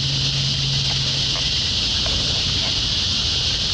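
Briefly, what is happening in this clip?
Steady chorus of insects, crickets or cicadas, shrilling without a break.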